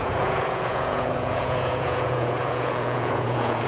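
Super Puma twin-turbine helicopter in flight overhead: a steady drone of main rotor and turbines, with a constant low hum.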